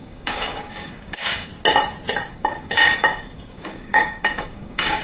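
Spoon scraping and knocking against a metal pan as thick cooked apple jam is scraped out into a bowl: about ten separate scrapes and taps, several leaving the pan ringing briefly, the sharpest about three seconds in.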